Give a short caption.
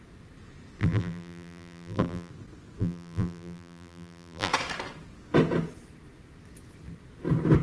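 A steel sprocket and metal bracket being handled and fitted together by hand, giving a string of irregular metallic knocks and clatters, about seven in all.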